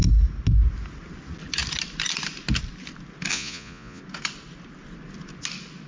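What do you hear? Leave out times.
Tent stake being hammered into the forest floor.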